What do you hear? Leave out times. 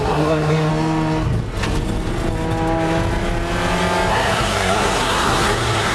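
Spec Miata race car's four-cylinder engine heard from inside the cockpit under racing load.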